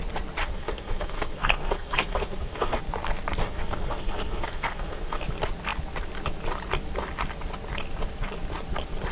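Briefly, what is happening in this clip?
Close-miked chewing of a mouthful of spicy boneless chicken-feet pressed meat (dakbal pyeonyuk) with cabbage, as many small irregular clicks and crunches.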